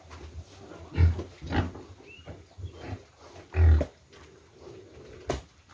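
Pigs grunting: a few short, low grunts, two of them louder, with a sharp knock near the end.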